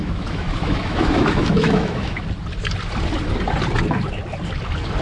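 Steady wind rumble on the microphone and water slapping a small boat's hull, with a few faint ticks and scrapes from a bait knife cutting a mullet along its backbone.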